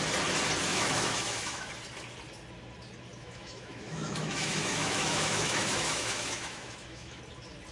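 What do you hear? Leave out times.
Panasonic NA-FD85X1 top-load inverter washing machine in its wash cycle, with water and clothes sloshing in the tub.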